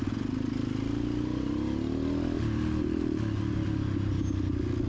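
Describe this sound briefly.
KTM supermoto's single-cylinder engine running at low speed.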